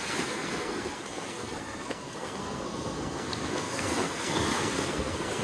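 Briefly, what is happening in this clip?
Sea surf washing onto the beach, the rush swelling and easing, with wind buffeting the microphone.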